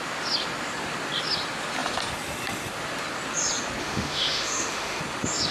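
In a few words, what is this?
bird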